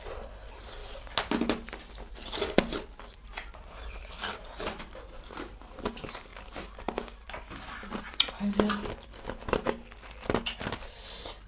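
Close-up eating sounds: chewing and mouth noises from a mukbang of spicy noodles, with scattered clicks of a fork and bowl against plates.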